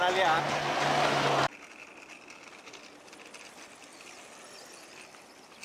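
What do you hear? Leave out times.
Loud street noise heard from a moving bicycle.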